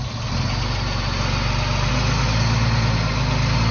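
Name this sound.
diesel engine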